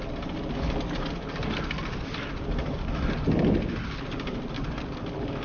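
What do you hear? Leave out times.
Steady rolling noise of a bicycle being ridden along a path: tyre and frame rattle.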